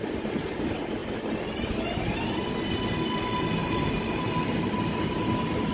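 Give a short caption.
New York City Subway 7 train of R188 cars pulling out of an underground station: a steady rumble of wheels on rail.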